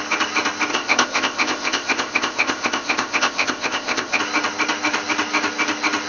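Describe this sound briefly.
Watchmaker's lathe spinning a stainless watch case against an abrasive sanding drum: a steady grinding rub with a fast, regular pulse, refinishing the case's grain.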